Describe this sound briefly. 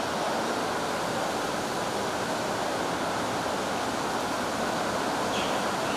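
Steady, even hiss of room and recording noise.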